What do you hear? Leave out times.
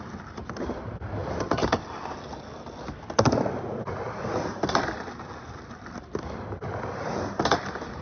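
Skateboard wheels rolling and scraping as the board slides along the top edge of a ramp, with many sharp clacks of the board hitting the ramp and ground.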